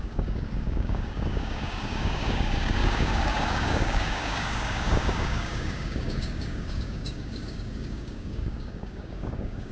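Street traffic led by a heavy tractor-trailer passing close, its engine and tyre noise swelling to its loudest about four to five seconds in, then easing off.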